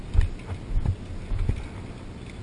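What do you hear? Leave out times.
Via ferrata lanyard carabiners clinking and sliding along the steel safety cable, with irregular footsteps and scuffs on rock.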